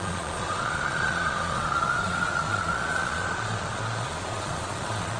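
Air rowing machine's fan flywheel whirring steadily as it is rowed. A high wavering tone rises over it from about half a second in to about halfway through.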